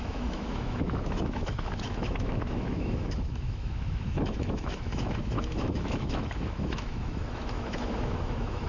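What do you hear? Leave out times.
Wind rushing over the microphone during a mountain bike ride on a dirt trail, with tyre rumble and many short clicks and rattles from the bike over bumps.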